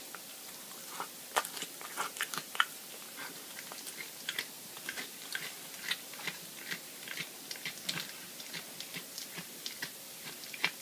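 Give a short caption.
A cat chewing a baby rabbit and crunching its bones.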